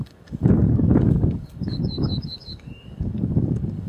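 An ortolan bunting sings one short phrase about two seconds in: a quick run of five or six high, ringing notes, then one lower, drawn-out note. Louder low rumbling gusts of wind on the microphone come and go around it.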